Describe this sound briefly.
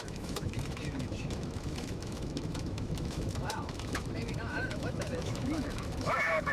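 Rain and hail hitting the car, heard from inside the cabin, as steady heavy noise dense with sharp clicks of hailstones striking.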